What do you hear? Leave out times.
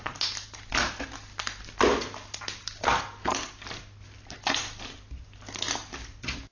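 Hands squeezing and pressing glittery slime, making a dense, irregular run of pops and crackles.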